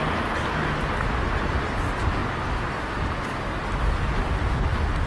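City street noise: a steady traffic rumble with a hiss of tyres and passing vehicles.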